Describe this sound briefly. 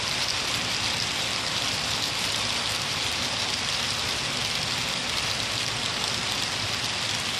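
Model coal train rolling past on the layout.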